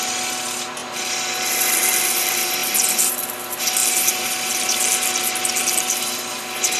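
Metal lathe spindle running while a parting tool cuts a thin washer off a lubricated O1 tool steel bar. A steady machine hum sits under a hissing cutting noise that comes and goes, strongest through the middle.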